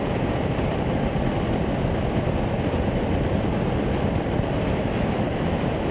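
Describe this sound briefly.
Motorcycle riding at cruising speed: the engine runs steadily under heavy wind rush on the microphone.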